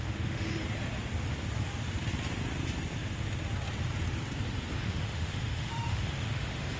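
Several motor scooters and a small truck running slowly at walking pace: a steady low engine hum.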